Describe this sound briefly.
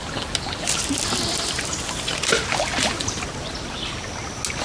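Fishing gear handled in a small boat: a spinning reel being wound in.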